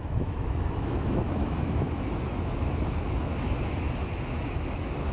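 N700-series Shinkansen train passing at speed: a loud, steady rush of air and rolling wheel noise, with a brighter hiss in the middle.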